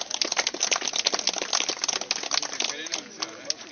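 A small crowd clapping: dense, irregular claps that thin out and stop near the end, with voices talking underneath.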